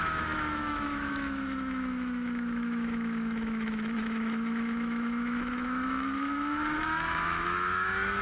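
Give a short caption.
750cc superbike engine at racing revs, recorded onboard.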